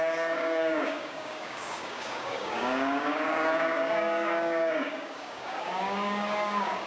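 Cattle mooing: three calls, the middle one the longest, each rising and falling in pitch.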